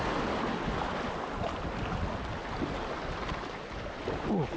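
Steady wind rushing over the microphone with sea surf washing behind it. A short voice sound rises near the end.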